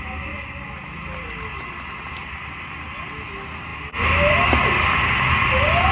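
A pot of pork and guava broth simmering, a steady bubbling hiss. About three and a half seconds in it suddenly gets louder, as a spoon works through the pot mashing the softened guavas.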